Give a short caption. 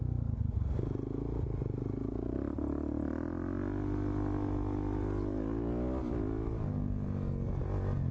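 Suzuki DR-Z400SM supermoto's single-cylinder four-stroke engine being ridden, heard from the rider's seat.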